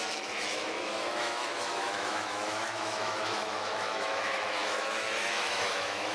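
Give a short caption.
A pack of MotoGP racing motorcycles with 1000 cc four-stroke engines screaming past. Several engine notes overlap, each rising and falling in pitch as the riders brake, shift down and accelerate through the corner.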